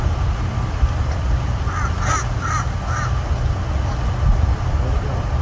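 A bird calling in short repeated calls: four about one and a half seconds in and three more near the end, over a steady low rumble of wind on the microphone.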